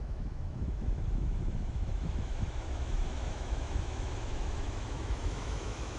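Ocean surf washing in over a flat rock reef, its hiss swelling about one and a half seconds in as a wave floods the shelf, under heavy wind buffeting on the microphone.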